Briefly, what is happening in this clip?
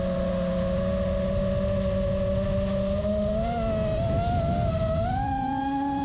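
FPV quadcopter's brushless motors and propellers whining in flight.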